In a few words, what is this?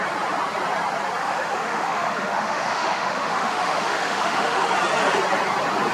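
traffic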